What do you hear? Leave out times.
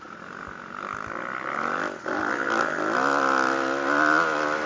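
Motocross dirt bike engine heard from on board while riding a dirt track, the revs rising and falling again and again as the throttle opens and closes.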